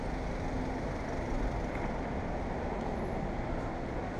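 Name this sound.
traffic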